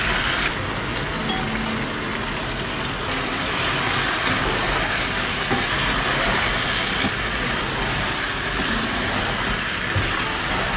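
Taro and eggplant pieces sizzling in a pot while a wooden spoon stirs them, with a steady hiss and a few light knocks of the spoon.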